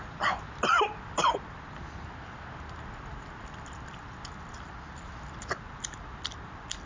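A man coughs and clears his throat in three quick bursts about half a second in, a reaction to the burn of a ghost pepper he has just eaten. A few faint clicks follow.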